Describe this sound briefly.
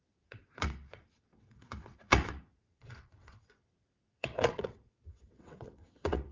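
Plastic microwave egg poacher being handled: its lid and base knock and rub in irregular thunks with short quiet gaps.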